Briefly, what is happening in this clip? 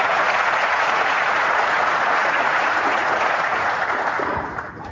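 Three sharp clicks of snooker balls being struck and colliding.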